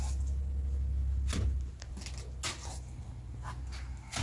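Four sharp knocks or clacks of hard objects at irregular intervals, over a low hum that cuts out about two seconds in.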